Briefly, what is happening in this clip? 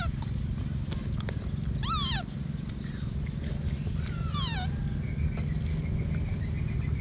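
Baby macaque crying.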